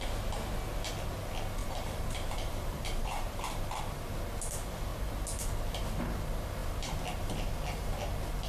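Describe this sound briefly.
Computer mouse clicking now and then, in short irregular clicks over a steady low hum.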